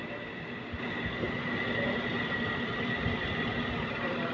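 Window-type air conditioner running with a steady hum and a faint high whine, getting a little louder about a second in. It is being test-run just after its compressor capacitor was replaced.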